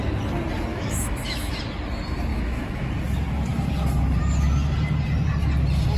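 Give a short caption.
A vehicle passing by.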